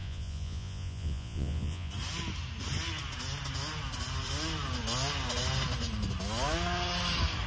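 Sport quad's engine revved hard over and over from about two seconds in, its pitch rising and falling roughly once a second, over a steady low rumble.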